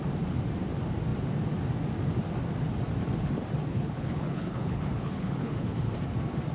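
Rain and wind against a cruise ship's window, heard from inside as a steady low rumble with a few faint taps.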